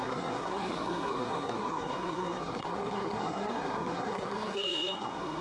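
A motorcycle being ridden: steady engine and road noise. About four and a half seconds in, a vehicle horn gives one short beep of about half a second.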